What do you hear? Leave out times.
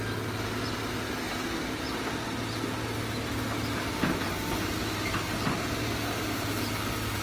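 Kobelco crawler excavator's diesel engine running steadily with a deep hum while it works its arm and bucket.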